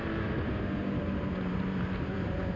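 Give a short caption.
Honda CBR1000RR Fireblade's inline-four through a Leo Vince aftermarket exhaust, heard raw from onboard: running at low, steady revs.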